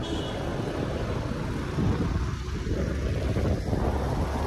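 Motor scooter engine and road noise while riding in traffic, with wind buffeting the microphone. The noise is loud and steady with irregular low thumps.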